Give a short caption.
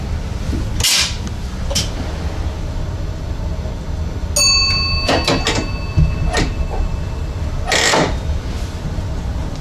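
Cab interior of an NS ICM (Koploper) electric train running: a steady low rumble with scattered clicks and knocks.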